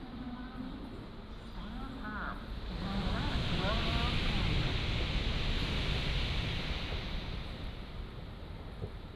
THSR Yunlin Station, Taiwan - Walking at the station
Station Message Broadcast, Walking at the station, From the station hall, To the station platform, Escalator